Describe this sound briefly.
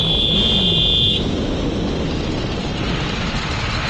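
TVS Apache RR 310 motorcycle's single-cylinder engine running on the move under heavy wind noise on a helmet-mounted microphone, its pitch rising and falling several times with the throttle.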